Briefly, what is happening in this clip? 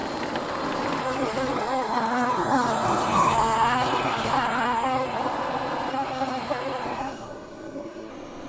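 Turbine of a giant-scale radio-controlled F-100 Super Sabre jet running at taxi power: a high steady whine over a rushing hiss.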